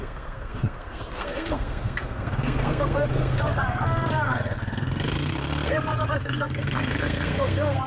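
A motorcycle engine running close by, its low rumble coming in about one and a half seconds in and growing louder, with people talking over it.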